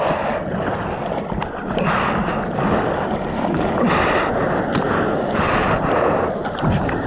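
Seawater rushing and splashing around a surfboard at water level, with irregular louder splashes. Wind buffets the microphone.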